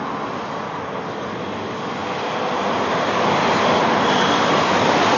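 Street traffic noise: a steady wash of passing cars and scooters that grows louder about halfway through.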